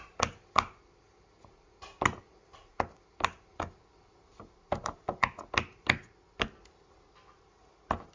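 Silicone pop-it fidget toy: its bubbles popping one after another under a fingertip, an irregular run of sharp little pops with a couple of brief pauses.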